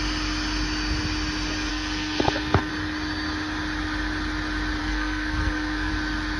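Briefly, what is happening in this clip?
Exicom electric-vehicle battery charger running on a resistive load test, its cooling fan whirring with a steady hum.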